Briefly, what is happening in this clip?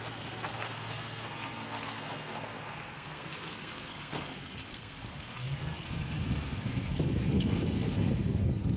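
Ford 6.8-litre V10 gas engine of a 1999 F450 Super Duty truck running.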